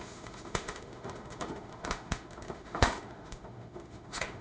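Paint scraper prying and scraping leftover support material off a 3D-printed plastic model: irregular clicks and small snaps of plastic, the loudest about three seconds in.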